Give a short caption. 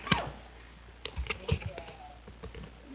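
A few sharp knocks and clicks.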